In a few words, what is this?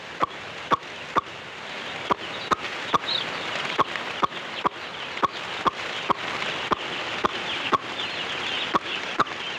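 chicks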